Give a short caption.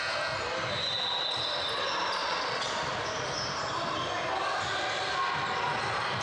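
A basketball being dribbled on a hardwood gym court during a game.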